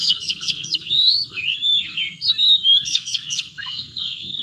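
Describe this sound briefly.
Oriental magpie-robin singing: a continuous, rapid stream of varied whistles, chirps and quick up-and-down glides.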